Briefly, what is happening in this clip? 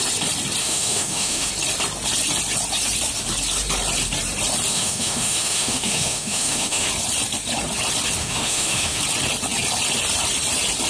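Five-axis waterjet cutter's high-pressure jet cutting through a slab: a loud, steady hiss of water spray.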